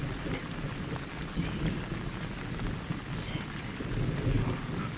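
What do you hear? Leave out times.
Steady rain with scattered sharp drip-like ticks.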